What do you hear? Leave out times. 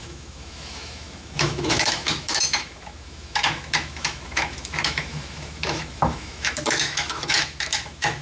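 Socket ratchet clicking in repeated bursts of quick strokes, with short pauses between, as bolts are turned on the engine.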